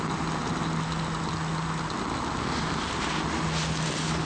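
Steady outdoor background rush with a faint low hum that drops in and out, and a few faint rustles near the end.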